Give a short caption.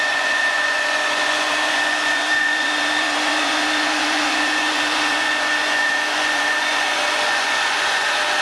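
Spindle of an AP2030 CNC wood router running at speed while its bit routs grooves in a wooden board: a steady high whine over a continuous rushing cutting noise.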